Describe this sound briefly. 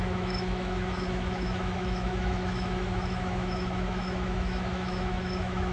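Furrion RV microwave running with a steady hum from its fan, transformer and turntable; this unit runs but does not heat food.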